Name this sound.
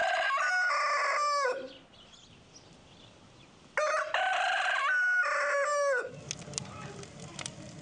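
rooster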